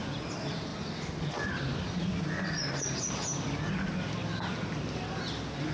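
Small birds chirping and calling in the trees, with a quick run of three high notes about two and a half seconds in, over a steady low hum. Two sharp clicks come through, one about a second in and one near the end.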